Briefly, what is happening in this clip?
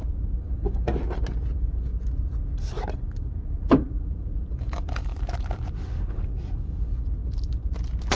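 A cardboard trading-card hobby box being opened and its foil-wrapped packs handled and stacked on a table.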